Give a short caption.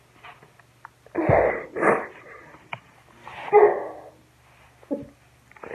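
A person's faked crying.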